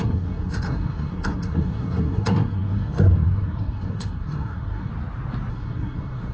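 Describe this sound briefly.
Scattered knocks and clanks of a metal spoiler and its steel L brackets being handled and fitted against a pickup's sheet-metal bed.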